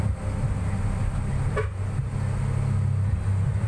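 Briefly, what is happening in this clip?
Steady low rumble of a moving road vehicle heard from inside its cabin: engine and tyre noise on the road.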